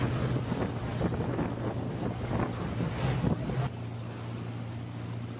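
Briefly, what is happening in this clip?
A boat's engine running with a steady low hum, with water rushing along the hull and wind buffeting the microphone.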